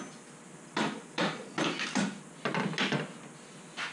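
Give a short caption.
A hammer striking repeatedly.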